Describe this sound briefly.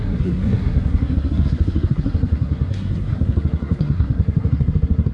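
Royal Enfield Bullet motorcycle's single-cylinder engine running at low road speed, its exhaust beating in a rapid, even thump, while the bike rides over a rough gravel track.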